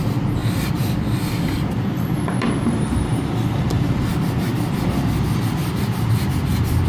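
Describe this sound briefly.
Dry pastel and fingertip rubbing on paper.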